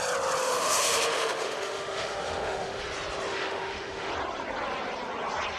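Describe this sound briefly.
Paritech Natrix RC model turbine jet making a fast low pass, its turbine whine dropping in pitch as it goes by.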